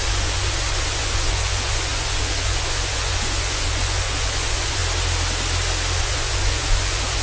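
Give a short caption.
Loud, steady static hiss with a strong low hum underneath.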